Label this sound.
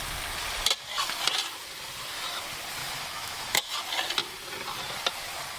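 frying pan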